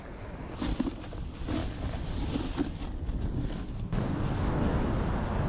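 Plastic bags crinkling and rustling as fish are packed into a cooler box. About three and a half seconds in this gives way to steady surf and wind buffeting the microphone.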